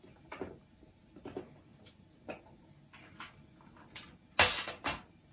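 Small plastic clicks and taps as a Polly Pocket compact case is handled and opened, with a pair of louder clicks about four and a half seconds in.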